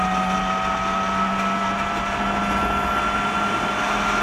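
Yamaha R6 sport bike's inline-four engine running at steady cruising revs, an even drone that holds one pitch, with a thin high whine above it.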